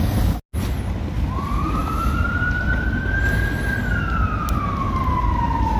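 An emergency-vehicle siren wailing faintly: a slow rise in pitch starting about one and a half seconds in, then a long fall, and it begins to rise again at the end. It sounds over a steady low rumbling noise.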